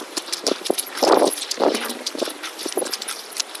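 Footsteps walking over rough stone, a little under two steps a second, the loudest step about a second in.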